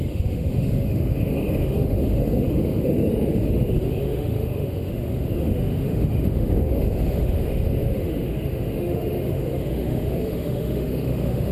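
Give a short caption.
Honda PCX125 scooter's single-cylinder engine under way, rising and falling with the throttle over a dense low rumble.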